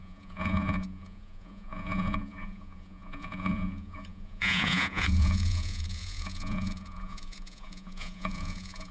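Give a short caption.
An elephant browsing: its trunk tears at honey locust branches and grass, giving spells of loud rustling, scraping and snapping over a steady low hum.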